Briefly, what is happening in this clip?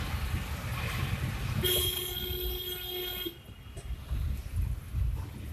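Road traffic heard from inside a car driving across an iron bridge: a steady low rumble of the car's engine and tyres, with vehicle horns honking several times.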